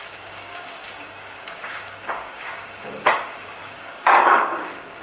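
A spoon knocking and scraping against a cooking pot as rice is handled: a sharp clink about three seconds in, then a louder, half-second scrape a second later.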